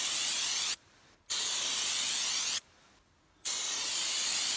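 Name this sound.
aerosol spray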